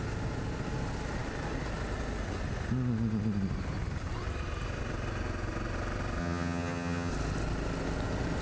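Honda CRF250M's single-cylinder four-stroke engine running while under way, under a steady rush of wind noise. About three seconds in there is a brief falling tone.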